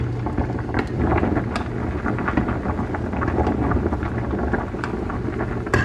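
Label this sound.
cooking pot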